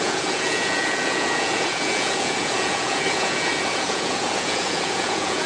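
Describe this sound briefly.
Barberan PL 32 profile wrapping machine running steadily as a wooden profile feeds through its rollers: an even mechanical hum with faint whining tones.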